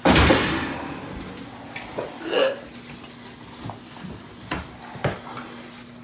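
A man gags loudly about half a second in, then makes a smaller gagging sound a couple of seconds later. Light clicks and knocks of handling are heard in between.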